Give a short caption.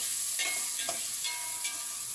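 Vegetables frying in hot oil in a pan, sizzling steadily while a ladle stirs them, with repeated clinks and scrapes of the ladle against the pan. Some clinks leave a short ring.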